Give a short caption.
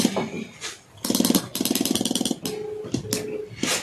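Motorcycle hazard indicator flasher unit running one of its flash modes: runs of rapid ticking, broken by short pauses in step with the flash pattern.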